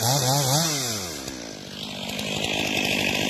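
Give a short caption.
Stihl MS500i fuel-injected two-stroke chainsaw running.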